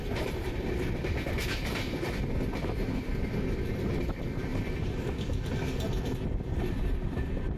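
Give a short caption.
Express passenger train running at speed, heard from the coach: a steady rumble of wheels on the rails.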